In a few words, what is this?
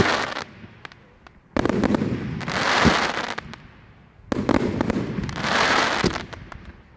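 fireworks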